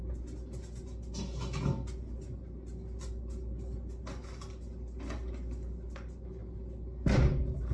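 Kitchen handling sounds from pet food bowls and food packages on a counter: scattered light taps and clatter, then a single sharp knock about six and a half seconds in, the loudest sound, as something is set down or bumped close by.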